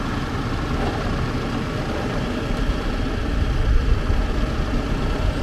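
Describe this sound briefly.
Force Gurkha's four-cylinder diesel engine running at low revs as the 4x4 crawls down a steep, rocky slope. It is steady.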